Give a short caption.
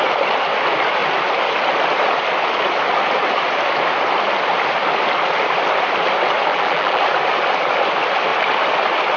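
Small shallow stream running over rocks: a steady rush of flowing water.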